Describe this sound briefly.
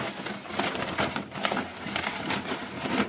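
Dry wood shavings rustling and crunching in irregular bursts as they are gathered and stuffed into a carrier bag.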